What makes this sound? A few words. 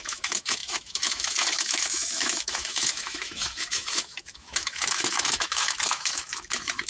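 plastic bag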